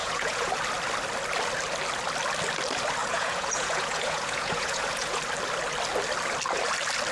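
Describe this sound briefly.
Shallow river water flowing and trickling steadily, with occasional short splashes and knocks scattered through it.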